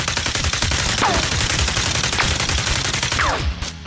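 Rapid automatic gunfire, a dense run of sharp shots, with three short falling whines about a second apart.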